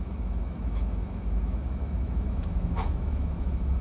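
Steady low road and engine rumble heard from inside a moving car's cabin, with two brief clicks about three and four seconds in.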